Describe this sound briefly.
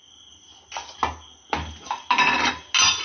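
Spoon and kitchen utensils clinking, knocking and scraping against a stainless steel mixing bowl in a series of short, irregular clatters as ingredients are spooned in.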